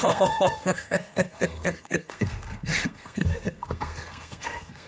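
A person laughing in quick pulses that fade out after about three seconds, with scattered knocks and scuffles from dogs playing against a bed.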